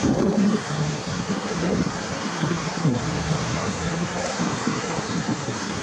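Engine of a bucket truck running, with a low steady hum that comes and goes, under wind buffeting the microphone in irregular gusts.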